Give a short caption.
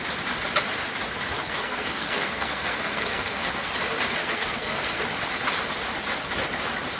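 Batter-coated breadfruit sticks frying in a pan of oil that is not yet very hot.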